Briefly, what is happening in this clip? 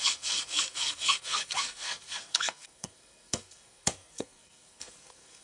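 Dry wood being gathered and cut: scratchy crackling through dry brush and several sharp cracks of branches snapping.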